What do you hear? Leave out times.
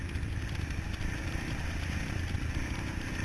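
Dirt bike engine running steadily as the bike rides over rough, rooted trail.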